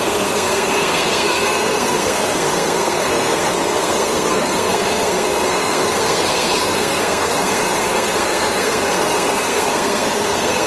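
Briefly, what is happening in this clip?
Jet aircraft engines running at idle: a steady turbine whine over a constant rush of noise.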